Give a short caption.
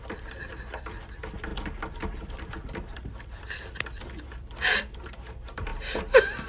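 A cat's paws tapping, batting and scraping rapidly against window glass.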